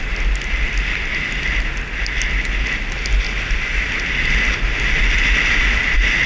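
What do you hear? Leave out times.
Skis sliding over snow with a steady hiss that swells and fades, and gusty wind rumbling on the helmet camera's microphone. A few faint clicks are heard.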